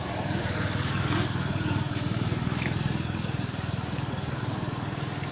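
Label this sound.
engine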